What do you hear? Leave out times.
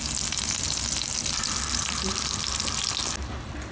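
Melted butter and honey sizzling and crackling in a frying pan.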